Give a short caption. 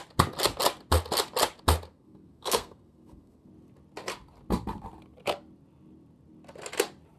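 A run of sharp plastic clicks and knocks from a Nerf blaster being worked by hand.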